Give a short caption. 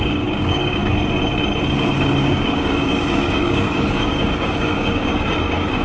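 Metal lathe running while a parting tool cuts off an aluminium silencer end cap under coolant: a steady mechanical hum with a steady high whine over it.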